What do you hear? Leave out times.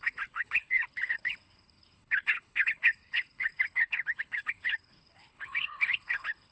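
Young yellow-vented bulbul (trucukan) singing.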